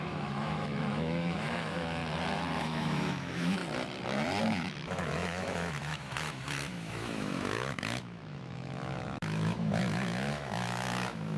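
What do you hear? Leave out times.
Racing quad bikes' engines revving hard on a dirt track. Several engine notes overlap, rising and falling in pitch as the riders work the throttle and gears.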